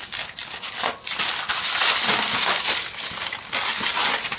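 Clear plastic wrapping crinkling and crackling in the hands as a water-purifier filter cartridge is handled, with irregular sharp crackles throughout.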